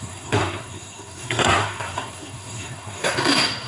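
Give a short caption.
Enamelled pots, a lid and a stainless steel bowl clanking as they are handled and set down on the kitchen counter.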